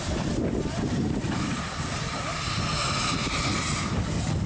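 Train of old passenger coaches hauled by a steam locomotive rolling past along the track, a steady rumble of wheels and running gear with hiss on top.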